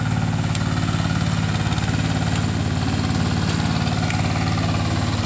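Engine of a boat-hulled paddy tractor running steadily and chugging under load as it ploughs through a flooded, muddy rice field.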